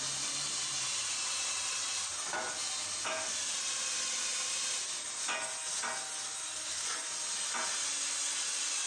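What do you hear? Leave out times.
Cordless drill/driver working on a stripped steel bicycle frame, with clinks and knocks of metal parts over a steady hiss.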